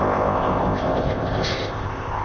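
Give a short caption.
Continuous traffic noise of fast cars and lorries on a dual carriageway, mostly tyre noise, swelling and easing as vehicles pass.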